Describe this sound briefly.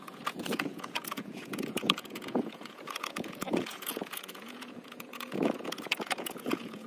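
Screwdriver working the brass terminal screws of a mechanical pool timer, with irregular metal clicks and scrapes as wires are set under the screws and tightened.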